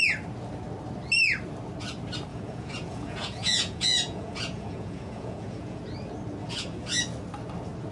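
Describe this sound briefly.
Young Buffon's macaws (great green macaws) squawking.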